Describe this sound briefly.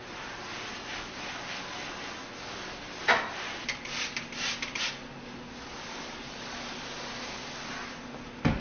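Hands at work on a marble kitchen countertop: scattered sharp clicks and knocks.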